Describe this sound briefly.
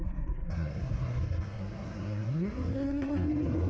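A car's engine and road noise heard from inside the cabin.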